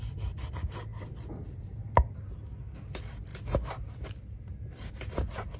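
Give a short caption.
Kitchen knife slicing raw beef on a wooden chopping board: the blade saws through the meat and taps on the wood in irregular knocks, a few of them sharp and loud.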